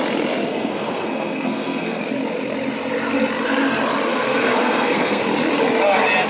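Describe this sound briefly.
Several quarter midget race cars' small single-cylinder Honda engines running together as the pack laps the oval.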